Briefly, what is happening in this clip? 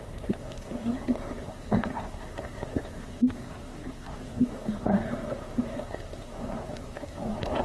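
Water movement heard underwater through a camera housing: a faint muffled background with scattered small clicks and crackles, and a few louder low swishing rumbles.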